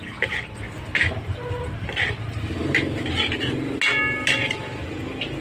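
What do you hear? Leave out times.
Spatula scraping and knocking against a wok while stir-frying saucy pancit canton noodles, in irregular strokes.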